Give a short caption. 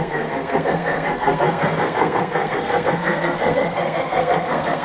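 Märklin gauge 1 model trains running on garden railway track: a steady mechanical whine from the electric drive and running gear, with several lines gliding up and down in pitch as the speed changes.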